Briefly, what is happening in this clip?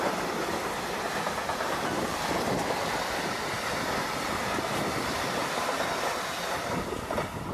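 Freight train of stake and tank wagons rolling past on the station's through track: a steady rumble with the clickety-clack of wheels on the rails.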